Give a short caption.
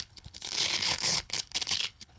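Double-sided Velcro pieces being peeled off a Velcro-covered base over and over.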